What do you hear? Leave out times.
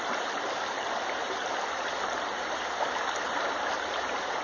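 Shallow river water flowing steadily past a gravel bar, a continuous even rushing.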